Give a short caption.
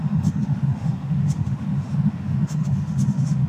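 Fine-tipped ink pen scratching on paper in short, irregular hatching strokes, with a few sharper ticks as the nib touches down, over a steady low hum.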